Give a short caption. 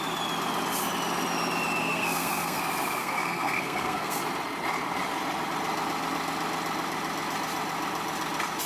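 Tatra 815 8x8 trial truck's diesel engine working hard, its revs swelling and easing off. A high whine rises and falls in pitch with the engine.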